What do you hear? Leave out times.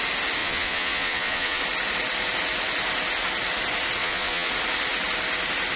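A band sawmill running steadily while not cutting: an even mechanical whir with a thin high whine over it, unchanging throughout.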